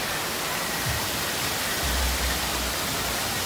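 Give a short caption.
Steady rush of falling water from a landscaped rockwork waterfall.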